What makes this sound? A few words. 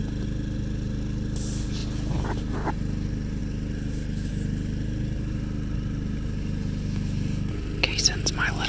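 whispering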